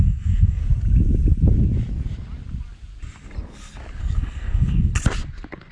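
Uneven low rumbling from a body-worn action camera's microphone being jostled as the camera moves, with one sharp knock about four and a half seconds in.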